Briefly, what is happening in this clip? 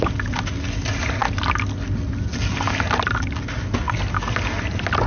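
Chunks of wet sand-cement crumbling in the hands over a tub of water: gritty crunching and crackling as the pieces break apart, with sloshing and the pour of sand and water falling back into the tub.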